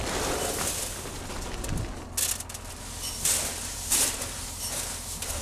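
John Deere 6920 tractor engine idling steadily, with irregular bursts of hissy noise over it.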